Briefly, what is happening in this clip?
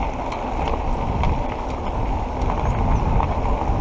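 Wind buffeting the microphone of a handlebar-mounted action camera, mixed with the rumble and light rattle of mountain bike tyres rolling on a dirt road.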